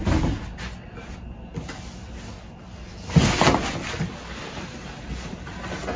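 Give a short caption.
Cardboard shipping boxes being handled and opened, with irregular scrapes, rustles and knocks of cardboard.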